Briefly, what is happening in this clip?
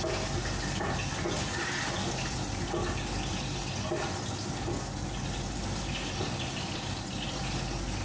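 Kitchen room sound: a steady low hum under a constant hiss, with scattered light knocks and clicks.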